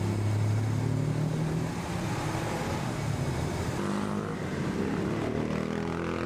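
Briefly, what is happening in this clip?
Street traffic with vehicle engines running and passing by, their pitch rising and falling as they speed up and slow down, over a steady roadway noise.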